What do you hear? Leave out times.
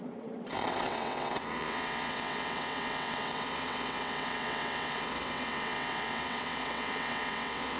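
AC TIG welding arc on aluminium at 60 Hz with a balled pure (green) tungsten, no pulse.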